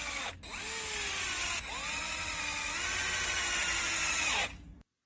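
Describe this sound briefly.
Electric screwdriver driving the servo mounting screws into a plastic chassis.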